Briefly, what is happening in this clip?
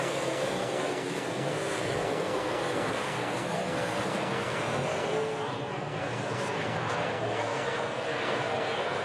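A pack of USRA A-Modified dirt-track race cars running laps, their V8 engines rising and falling in pitch as they power through the turns.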